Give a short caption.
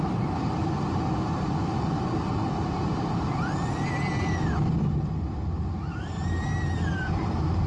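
Cabin noise of a Boeing 747-400ER during its landing roll: a loud, steady low rumble from the engines and the airframe on the runway.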